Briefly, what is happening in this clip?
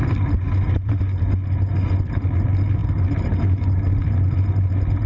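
A bicycle riding over wet pavement, heard through a camera mounted on its seat post: a loud, steady low rumble of road and frame vibration with no breaks.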